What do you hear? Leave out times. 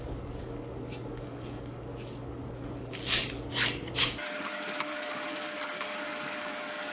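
Gloved hands handling and fitting the plastic cover of a bicycle handlebar gear shifter: faint rubbing over a low hum.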